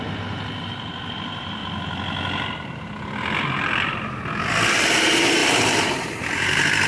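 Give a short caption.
Motor vehicle running and driving along a lane.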